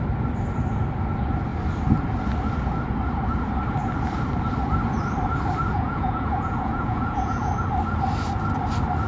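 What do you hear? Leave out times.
A steady two-tone warbling whine, siren-like.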